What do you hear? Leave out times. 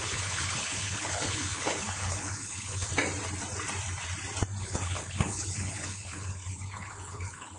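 Hilsa fish head frying in hot oil in a wok, a steady sizzle.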